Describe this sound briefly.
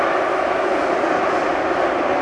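A metro train running, heard from inside the carriage.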